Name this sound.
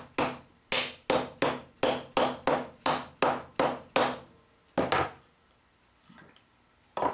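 mallet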